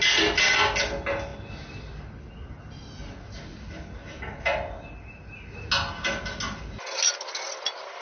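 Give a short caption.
Metal clinks and clicks of a hand wrench working the bolts that hold the steel pan seat of a Ford 8N tractor.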